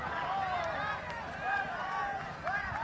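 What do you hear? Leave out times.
Several people at a football match shouting and calling out, their voices overlapping throughout with no clear words.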